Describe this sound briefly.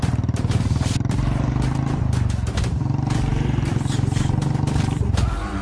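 Motorcycle engine running loudly with a fast, even firing beat.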